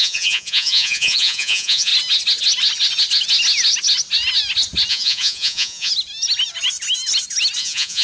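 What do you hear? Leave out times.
A dense chorus of many small songbirds chirping and twittering over one another without a break. It is a mixed bird-lure recording of bulbuls and flycatchers, played to attract wild small birds.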